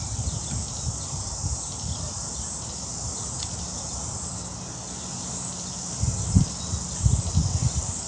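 Steady high-pitched chirring of an insect chorus in the background, with a few low bumps and rumbles near the end.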